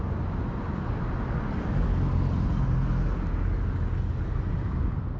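Steady rushing background noise, a little louder from about two seconds in.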